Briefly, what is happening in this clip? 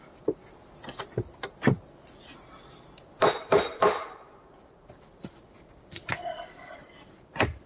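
Hammer blows.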